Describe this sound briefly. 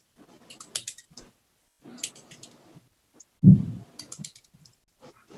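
Scattered faint clicks and small handling noises picked up over video-call microphones.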